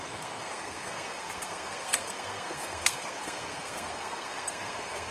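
Steady rushing background noise, with a few faint sharp clicks scattered through it.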